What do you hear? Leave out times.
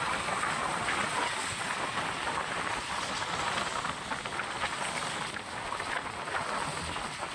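Steady hiss of tyres running through standing water on a rain-soaked road, with splashing spray, heard from a moving vehicle in traffic.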